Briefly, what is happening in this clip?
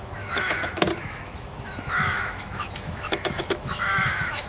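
Crows cawing over and over.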